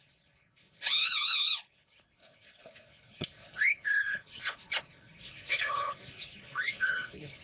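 Parrots calling: a long, wavering, harsh call about a second in, then a run of short chirps, rising whistles and squawks.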